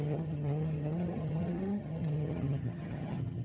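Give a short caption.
Opel Astra GSi 16V rally car's 2.0-litre 16-valve four-cylinder, heard from inside the cabin, pulling hard with its note rising.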